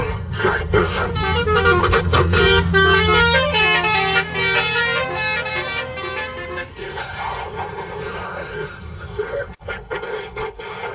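Basuri (telolet) multi-tone car horns playing a tune, the notes stepping quickly one after another, over steady engine and road hum. About nine and a half seconds in there is a sharp click and the hum drops away while the horn tune goes on.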